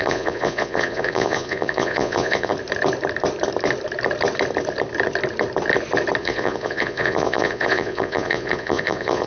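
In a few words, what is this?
hamster wheel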